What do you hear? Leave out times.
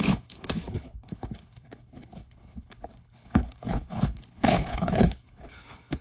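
Blade cutting along the packing tape on a cardboard box, with scraping and tearing strokes at an uneven pace.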